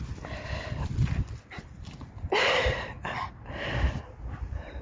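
A dog making several short sounds in a row; the loudest starts suddenly about two and a half seconds in.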